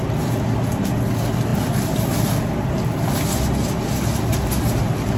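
A steady low rumble of background noise, with faint rustling of eucalyptus foliage and flower stems being handled in a bouquet.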